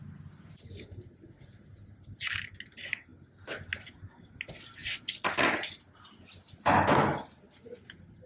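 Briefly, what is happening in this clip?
Scattered clicks, knocks and rustles of a crimping tool, a network cable and its freshly crimped RJ45 plug being handled.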